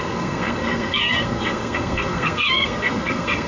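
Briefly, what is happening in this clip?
Cassin's kingbird calling.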